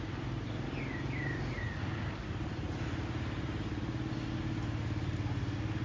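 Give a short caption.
Steady low engine hum.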